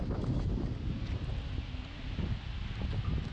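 Wind buffeting the camera microphone, a gusting low rumble that rises and falls.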